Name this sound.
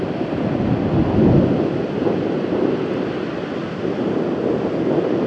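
jet aircraft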